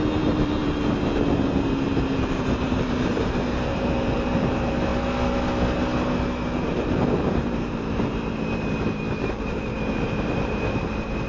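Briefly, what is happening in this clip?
Kawasaki Ninja 300's parallel-twin engine running under way.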